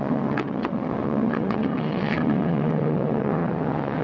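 Car engine running with steady road noise, and a few brief clicks in the first half.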